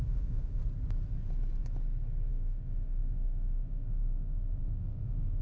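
Low, steady rumble of a car on the move, heard from inside the cabin: road and engine noise, with a single sharp click about half a second in.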